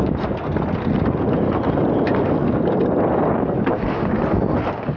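Wind buffeting the microphone on a sailing E-scow during a tack. A few sharp knocks come from the lines and deck fittings being worked, the clearest about three and a half seconds in.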